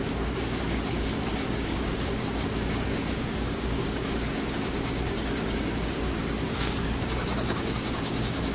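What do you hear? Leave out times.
Colored pencil scratching steadily across paper in long shading strokes, with a faint low hum underneath.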